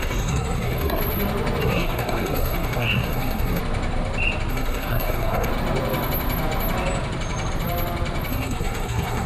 Firecrackers and fireworks, Many people gathered at the intersection, Matsu Pilgrimage Procession
Huwei Township, Yunlin County, Taiwan, 3 March 2017, 16:41